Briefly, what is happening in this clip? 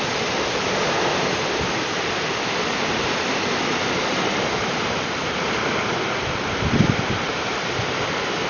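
Heavy typhoon rain and wind.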